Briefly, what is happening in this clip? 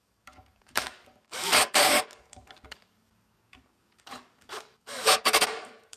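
Woofer mounting screws being driven into a wooden speaker baffle with a power driver, in several short bursts with small handling knocks between them.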